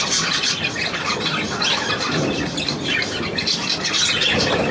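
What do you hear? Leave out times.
A flock of budgerigars chattering: a dense, unbroken run of short high chirps and squawks.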